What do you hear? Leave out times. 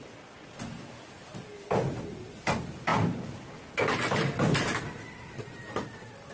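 Orange PVC pipe and a plastic bottle being handled and set down on a hard floor: irregular knocks, taps and clicks.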